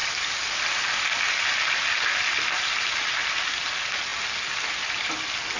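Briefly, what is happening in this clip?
Sliced onions hitting hot mustard oil in a wok.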